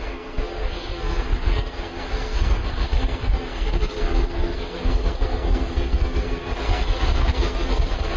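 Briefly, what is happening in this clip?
Silver Airways ATR 42-600's twin turboprop engines and propellers running as the airliner rolls along the runway: a steady hum of several even tones over a fluttering low rumble.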